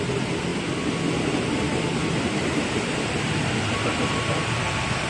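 Heavy rain pouring down on the platform roof and track, mixed with the steady running noise of electric commuter trains moving through the station, with a faint steady motor whine.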